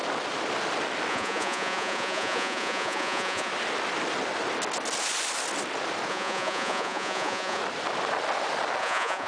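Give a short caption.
Loud, steady rush of wind and road noise from a Scania G420 truck moving at highway speed on a wet road, with no distinct engine note.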